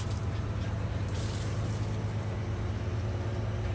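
Fishing boat's engine running with a steady low drone, with a brief hiss about one and a half seconds in.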